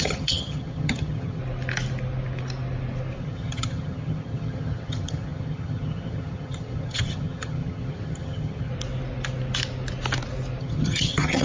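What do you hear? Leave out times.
Hands handling a film camera, a plastic 35mm film canister and a cardboard film box: scattered clicks and taps.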